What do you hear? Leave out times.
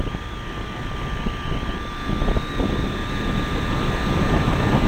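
Small pusher engine and propeller of a foot-launched powered hang glider running steadily in flight, with a constant whine over wind rushing across a wingtip-mounted camera.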